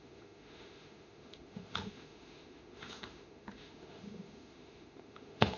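Spatula folding cake flour into whipped egg sponge batter in a glass bowl: soft squishing and scraping, broken by a few light clicks of the spatula against the glass, the sharpest one about five and a half seconds in.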